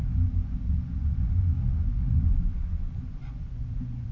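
Low, steady hum of the jon boat's motor, its pitch dropping a step about four seconds in. A brief click about three and a half seconds in.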